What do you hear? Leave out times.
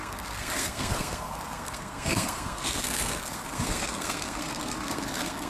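Wind buffeting the microphone, with a rushing wash of river water behind it. A plastic bag rustles now and then, and there are about half a dozen sharp knocks.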